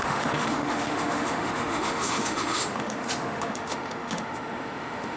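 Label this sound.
cordless drill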